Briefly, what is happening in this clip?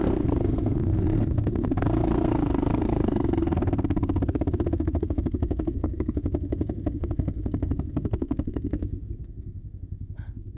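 Yamaha Raptor 660 ATV's single-cylinder four-stroke engine running under throttle with a couple of revs.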